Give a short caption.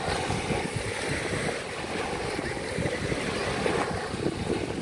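Small sea waves washing up and draining back over a shell beach, with wind buffeting the microphone.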